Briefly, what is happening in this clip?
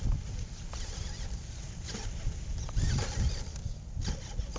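Wind buffeting the microphone in irregular gusts, with a few sharp clicks late on.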